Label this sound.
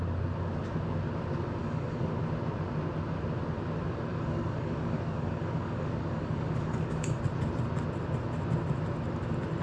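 electric fan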